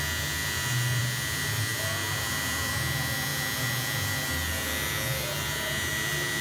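Electric hair clipper running with a steady buzz as its blade cuts short hair at the back and side of the head.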